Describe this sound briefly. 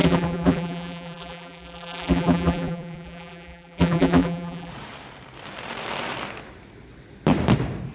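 Aerial fireworks shells bursting, about fifteen booms at uneven intervals, some in quick pairs, each trailing off in a rolling echo.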